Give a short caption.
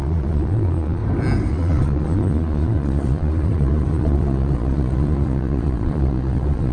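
Road noise inside a moving car's cabin on a freeway: a steady low rumble of the car's running gear and the surrounding traffic.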